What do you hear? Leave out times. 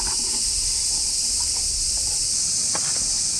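A steady, high-pitched chorus of insects chirring, with scattered sharp knocks and clicks of camp gear and a wooden table being handled and set up.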